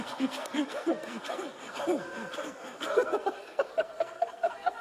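Audience laughing at a joke's punchline, with individual laughs in quick repeated 'ha-ha' pulses that grow loudest in the second half.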